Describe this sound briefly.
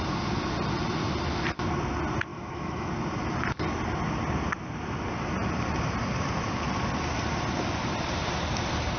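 Steady outdoor background hum broken by a few sharp clicks with brief dropouts.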